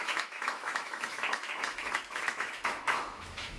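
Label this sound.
applause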